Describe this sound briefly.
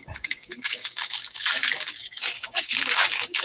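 A trading-card pack wrapper being torn open and crinkled by hand: a run of faint, irregular crackles and short rips.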